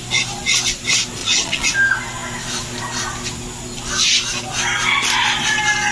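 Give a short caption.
A knife blade scraping the hair off a scalded pig's hide in short, repeated strokes, with chickens and small birds calling in the background and a steady low hum underneath.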